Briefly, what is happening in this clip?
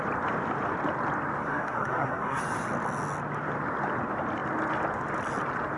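Steady wind rush on the microphone and water washing against the side of a boat.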